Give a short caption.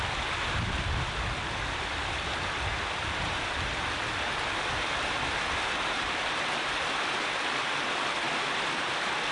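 A small woodland stream running over rock ledges in shallow cascades: a steady rush of water with an uneven low rumble underneath.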